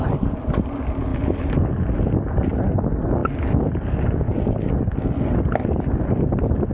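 Mountain bike ridden on a dirt trail: wind buffets the action camera's microphone over the rumble of the tyres on the dirt, with scattered clicks and rattles from the bike.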